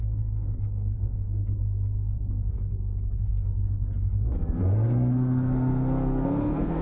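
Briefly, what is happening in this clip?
Toyota AE86's 4A-GE twin-cam four-cylinder, heard from inside the cabin on the road.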